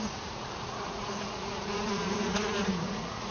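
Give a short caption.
Honeybee colony humming in an open hive: a steady low drone of many bees' wingbeats that wavers slightly in pitch.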